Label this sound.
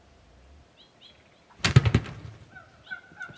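wild turkey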